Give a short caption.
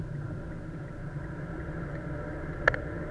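Steady low hum of a car running, picked up by a dashcam inside the cabin.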